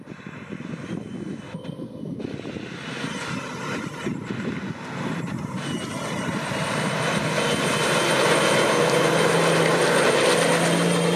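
Off-road 4x4's engine working hard on a rough dirt track. The engine noise builds over several seconds, holds loud and steady, then falls away sharply near the end.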